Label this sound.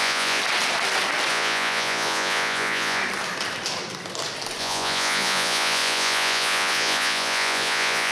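audience applause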